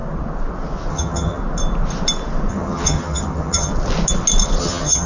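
Small metal objects clinking and jingling: irregular light chinks with a short high ring, starting about a second in, over a faint hiss.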